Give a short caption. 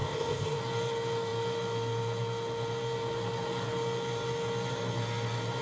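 BMW HP4's inline-four engine running at high revs in a flat-out top-speed run, under heavy wind rush.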